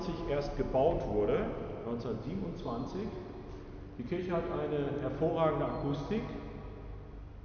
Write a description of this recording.
At the end of a guide tour to special places around the “Marienhospital”, Werner Reumke leads us to one of his favorite places in the Martin-Luther-Viertel, the chapel of the Hospital… he often comes here early in the morning, he says, musing over the fantastic colored light reflexes through the windows… Am Ende einer Führung zu besonderen Orten um das Marienhospital führt uns Werner Reumke an einen seiner Lieblingsorte im Martin-Luther-Viertel, die Kapelle des Krankenhauses…